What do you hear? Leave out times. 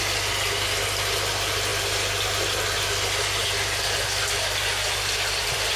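Steady rush of running water over a low, even pump hum, unchanging throughout.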